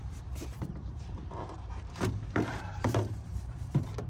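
Plastic and rubber air intake tube being worked off the engine and moved aside: rubbing and handling noise with several sharp knocks in the second half, over a low steady hum.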